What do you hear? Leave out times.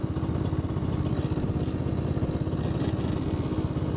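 Freshly rebuilt Yamaha YZ125 two-stroke dirt bike engine running under the rider, its pitch rising and falling with the throttle, mixed with other dirt bikes and an ATV revving nearby.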